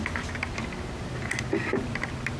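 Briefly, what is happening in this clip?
About a dozen irregular light clicks and taps, a few sharper than the rest, over a faint steady hum.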